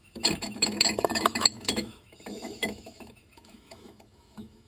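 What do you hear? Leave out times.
Metal clinking and rattling of a spanner wrench working the threaded lock collar on a coilover's shock body as the bottom collar is locked down.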